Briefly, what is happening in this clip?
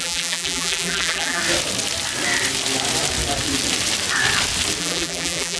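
Fish frying in hot oil: a steady, dense sizzle with many small crackles.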